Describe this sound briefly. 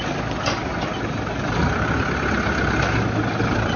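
Diesel engines of a mini excavator and dump trucks running.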